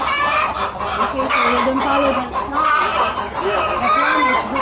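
A flock of chickens clucking and calling, many calls overlapping, with louder calls about one and a half, three and four seconds in.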